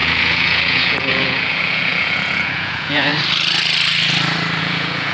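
Road traffic passing close by: a vehicle's engine and tyres are loud at first and fade away, and another vehicle swells past about three to four seconds in.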